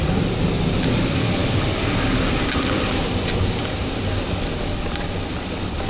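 Scattered light clicks and taps from hand work with a screwdriver on the shore power inlet and its plastic back box, the sharpest about two and a half seconds in and a few more in quick succession near the end, over a steady background hiss.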